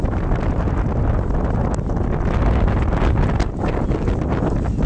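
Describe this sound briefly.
Strong gusty wind of a dust storm buffeting the phone's microphone: a loud, steady rumble that swells with the gusts.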